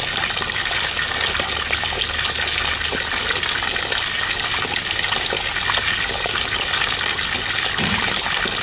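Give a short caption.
Water gushing and splashing steadily as it streams through a clear acrylic flow-test box, pouring out of its outlet and spraying from leaking seams.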